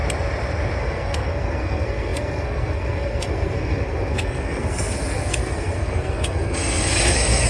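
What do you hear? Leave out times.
Diesel switcher locomotive No. 1835 running and moving slowly through the yard: a steady low engine rumble with faint regular clicks.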